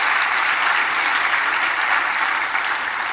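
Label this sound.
applause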